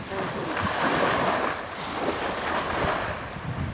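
Small waves washing onto a sandy beach, swelling and ebbing, with wind rumbling on the microphone.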